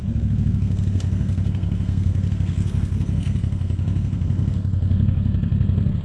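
Quad bike engine running steadily.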